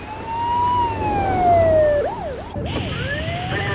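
Ambulance siren: one slow wail rising and then falling, followed by a quick yelp of fast up-and-down sweeps, broken off abruptly near three seconds in.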